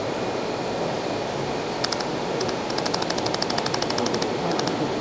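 Pulsed laser welder firing on a P20 steel mold: from about two seconds in, runs of sharp ticks at about ten a second, one per laser pulse, starting and stopping, over a steady machine hum.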